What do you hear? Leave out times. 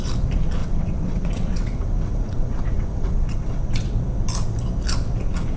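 Close-miked chewing and crunching of queso-covered tortilla chips, an irregular string of sharp crunches.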